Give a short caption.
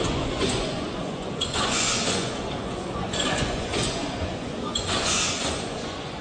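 A 1903 Burnley Iron Works cross-compound Corliss-valve mill steam engine running slowly: a recurring hiss with its strokes and light clicks and clanks from its moving valve gear and rods, with a murmur of people talking in the background.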